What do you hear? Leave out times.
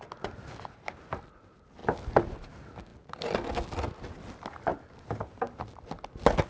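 A small knife slitting the packing tape on a long cardboard shipping box, with tape tearing and cardboard scraping and rustling.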